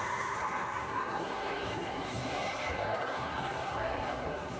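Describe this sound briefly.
Jump ropes slapping and feet landing on a hollow wooden floor in a large hall, a steady run of thuds from several people skipping at once.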